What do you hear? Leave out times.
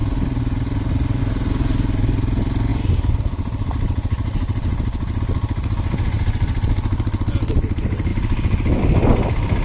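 Motorcycle engine running steadily while riding along a road, heard from on the bike, with wind rushing over the microphone.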